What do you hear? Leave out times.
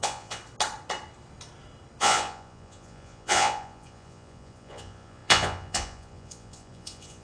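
Scattered clinks and knocks of tableware.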